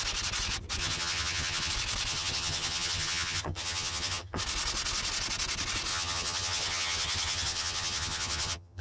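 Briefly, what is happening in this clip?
Cast-iron block plane sole rubbed rapidly back and forth by hand on abrasive paper laid flat, a fast, even scratchy stroking: flattening the sole and taking out scratches.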